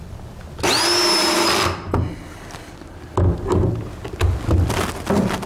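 Cordless drill driving screws to fasten a chicken-door frame to a wooden coop wall. The motor spins up and runs steadily for about a second, a few knocks and clicks follow as the drill is repositioned, and the motor starts again at the very end.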